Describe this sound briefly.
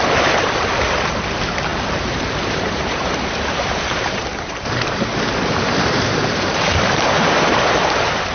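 Gentle surf washing on a sandy shore with wind, the noise swelling and easing a few times.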